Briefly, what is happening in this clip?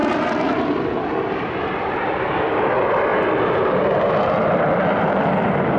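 Military jet aircraft flying past with a loud engine roar.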